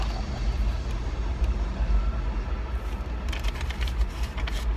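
Steady low rumble of a car, heard from inside its cabin, with a few light rustles and clicks about three seconds in.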